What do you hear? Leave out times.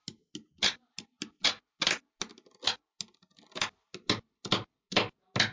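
Small magnetic balls clicking as they snap together.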